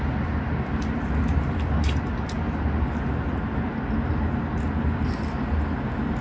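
Steady low rumble of background noise, with a few faint clicks and smacks from someone eating chicken and rice by hand and chewing.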